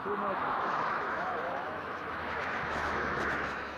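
A car passing by, its tyre and road noise swelling and then fading away over a few seconds, with faint men's voices talking underneath.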